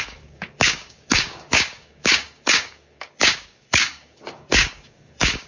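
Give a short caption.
Suppressed 9mm gunfire through a JK Armament Versax 155 suppressor.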